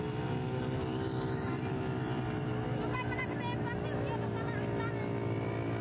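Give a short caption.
Several motor scooter engines running and idling amid a crowd's voices.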